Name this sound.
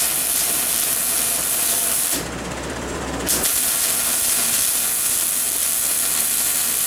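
welder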